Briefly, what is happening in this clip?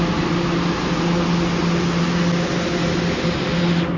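New York City subway A train slowing and standing at an underground platform: a steady electrical hum over a rumbling, hissing wash of noise.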